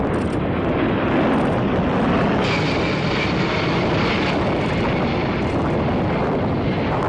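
A formation of A-10 Thunderbolt II jets passing overhead: the steady rushing noise of their TF34 turbofan engines, with a high whine standing out for about two seconds midway.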